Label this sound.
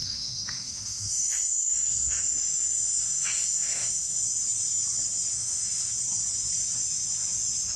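insects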